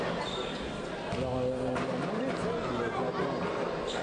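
Basketball bouncing on a hardwood gym floor amid the steady echoing noise of a sports hall, with a man nearby starting to talk about a second in.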